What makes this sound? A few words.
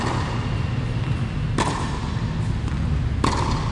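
tennis ball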